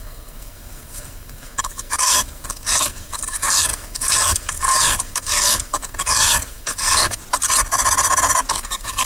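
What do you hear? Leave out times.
A high-carbon steel knife blade is stroked back and forth across the coarse side of a two-sided sharpening stone.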